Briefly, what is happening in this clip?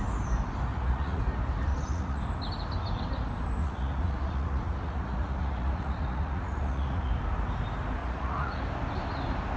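Outdoor ambience: a steady low rumble with scattered short, high chirps of small birds throughout.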